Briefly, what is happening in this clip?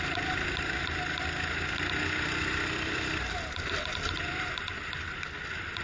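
Racing kart engine heard onboard, revving up and dropping back again and again through the corners, with many sharp clicks throughout.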